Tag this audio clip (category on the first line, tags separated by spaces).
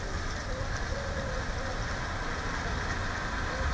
Soundscapes > Nature
field-recording data-to-sound modified-soundscape weather-data sound-installation nature Dendrophone artistic-intervention raspberry-pi phenological-recording alice-holt-forest natural-soundscape soundscape